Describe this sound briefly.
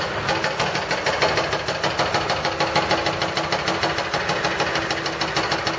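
Diesel engines of heavy construction machinery running steadily.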